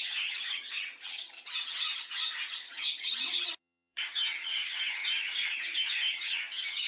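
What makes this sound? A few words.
birds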